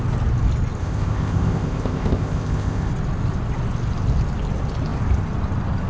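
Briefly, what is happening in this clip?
Boat's outboard motor running steadily at low, idle speed, a low hum as the boat moves slowly out of its slip.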